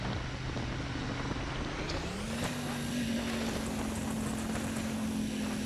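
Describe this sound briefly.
Royal Enfield Interceptor 650 parallel-twin running at road speed, heard from the rider's seat with heavy wind noise.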